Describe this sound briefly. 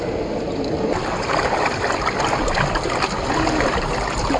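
Electric drive of a 1/10-scale RC rock crawler with a 540-size 35-turn motor, its whine rising and falling with the throttle as it climbs, mixed with the tyres grinding and scraping over rock.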